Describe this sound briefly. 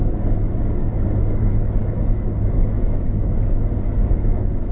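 Steady road noise inside a car cruising at motorway speed: an even, low rumble of tyres and engine that holds steady throughout.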